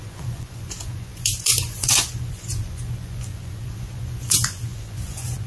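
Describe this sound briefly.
Tweezers and fingertips tapping and pressing stickers onto a scrapbook page: scattered sharp clicks and light taps, some in quick pairs. A low steady hum sits underneath.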